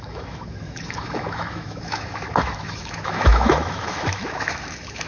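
A swimmer's front-crawl arm strokes splashing in a river: faint, uneven splashes, with a sharper one about two and a half seconds in.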